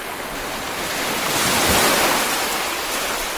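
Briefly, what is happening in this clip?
Water rushing and splashing past a moving boat's hull and wake, with wind buffeting the microphone.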